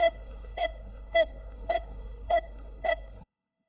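Heart-rate monitor beeping in a steady pulse: six short beeps, a little under two a second, over a low steady hum, all stopping abruptly about three and a half seconds in.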